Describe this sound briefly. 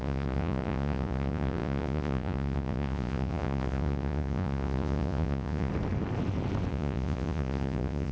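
DJI Phantom 2 quadcopter's electric motors and propellers starting up.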